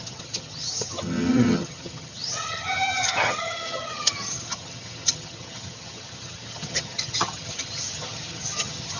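A rooster crowing in the background, one call rising and falling about two and a half seconds in, after a brief low hum a second in that is the loudest sound. Scattered small clicks run through it.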